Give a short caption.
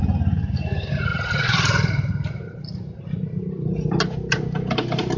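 A motor vehicle engine.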